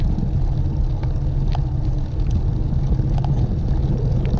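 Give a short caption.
Wind buffeting a moving camera's microphone as a rough low rumble, with small clicks and rattles scattered through it, as from a bicycle riding over rough ground.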